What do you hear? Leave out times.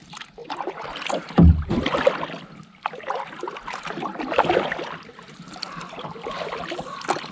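Kayak paddling on calm water: a double-bladed paddle dipping and pulling in uneven strokes, with splashing and dripping water.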